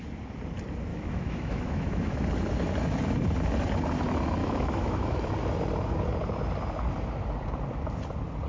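A motor vehicle passing close by. Its noise builds to a peak about three and a half seconds in, then fades slowly.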